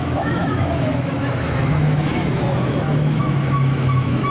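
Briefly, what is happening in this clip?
Engines of vintage rally cars running at low speed as they pass one after another, with a crowd talking.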